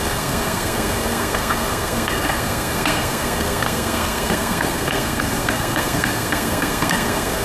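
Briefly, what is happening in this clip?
Small, irregular metal ticks and clicks as a blank-off cap is turned by hand onto a PCP air-rifle bottle adapter block.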